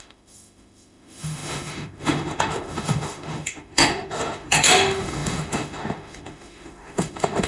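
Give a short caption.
Clear plastic wrap crinkling and crackling as it is pulled off a large cardboard vacuum cleaner box, with sharp clicks and rustles.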